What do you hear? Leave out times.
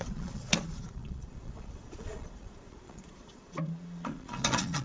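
Half-moon heat deflector plates and a round wire grate being set into a Kamado Joe ceramic grill.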